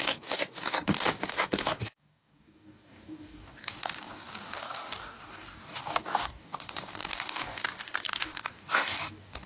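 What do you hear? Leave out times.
Slime being stretched, torn and pressed by hand.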